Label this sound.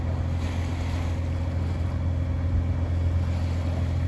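boat engine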